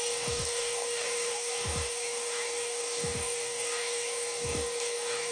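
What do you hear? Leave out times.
Steaks sizzling in a frying pan over a steady whining hum.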